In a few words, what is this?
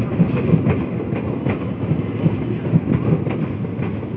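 train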